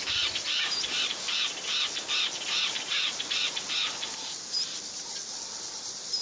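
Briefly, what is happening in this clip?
A pack of African wild dogs twittering.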